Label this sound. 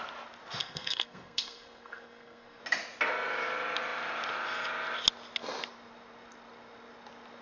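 motorcycle engine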